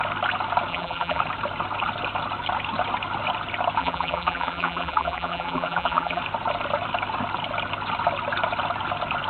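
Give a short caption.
Small stone garden fountain trickling steadily, water splashing down into a shallow dish.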